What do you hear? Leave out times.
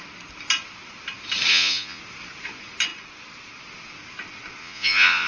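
Steel lifting shackles and a shackle pin clinking and scraping against the gearbox's steel mount as gloved hands fit them to its bolt holes. Scattered sharp clinks.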